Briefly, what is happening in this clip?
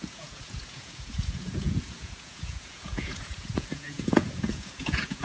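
Hoofbeats of horses cantering on a sand arena: irregular dull thuds, some closer and louder, with light clicks between.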